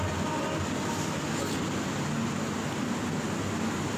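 Steady rumbling background noise with a hiss above it, even throughout, in a pause between a man's spoken sentences.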